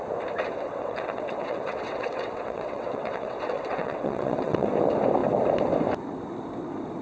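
Water lapping and splashing against a boat hull: a steady wash with small splashy clicks. It swells louder, then drops abruptly to a softer wash about five and a half seconds in.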